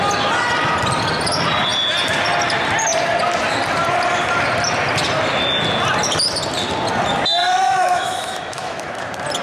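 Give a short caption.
Volleyball being played in a large, reverberant sports hall: repeated hits of the ball and players' shouts over a constant crowd hubbub. Short high tones recur throughout.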